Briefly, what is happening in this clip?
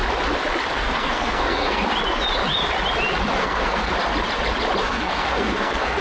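River water rushing steadily over a shallow run.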